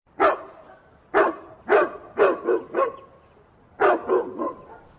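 A dog barking repeatedly, about ten barks: single barks and quick runs of two or three, with short pauses between.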